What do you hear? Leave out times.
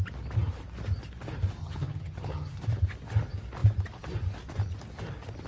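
Running feet of several trainees stepping in and out of a line of tyres on grass.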